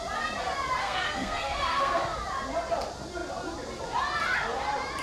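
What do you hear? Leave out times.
Several young men's voices shouting and calling out over one another throughout, the way football players and their bench call during play.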